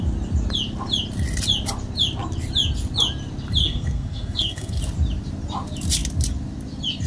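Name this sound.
chick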